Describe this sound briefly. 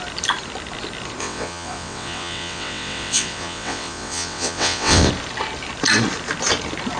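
A small knife clinking and scraping against a glass dish as watermelon is cut into pieces.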